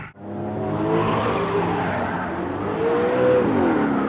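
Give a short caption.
Modified Chevrolet LS1 V8, about 600 hp, in a BMW E36 drift car.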